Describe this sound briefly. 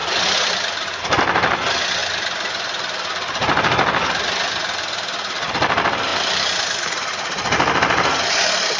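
Maruti Suzuki Celerio engine running under load in first gear against the brake.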